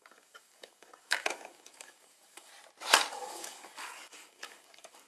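Hard plastic toy parts clicking and knocking as a yellow plastic staircase is handled and fitted onto a plastic dollhouse. There are a few light clicks, with louder knocks about one and a half seconds in and about three seconds in.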